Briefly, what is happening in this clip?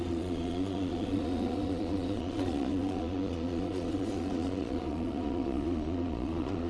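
John Deere 350G excavator's diesel engine running steadily under load, heard from inside the cab, with a hydraulic whine that rises and falls in pitch as the boom and bucket move.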